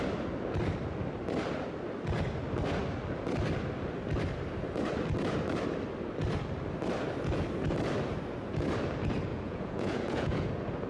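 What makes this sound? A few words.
fireworks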